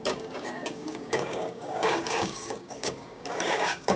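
Tech Deck fingerboard rolling and grinding on a wooden table and ramp: a rattling roll of the small wheels, broken by several sharp clacks as the deck pops and lands.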